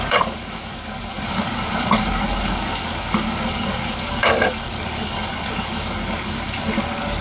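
A thick pot of haleem simmering while a silicone spatula stirs it, so it won't stick to the bottom. The spatula knocks sharply against the pot twice, about half a second in and about four and a half seconds in, with a few softer clicks between.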